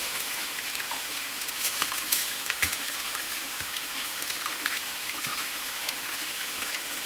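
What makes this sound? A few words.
stream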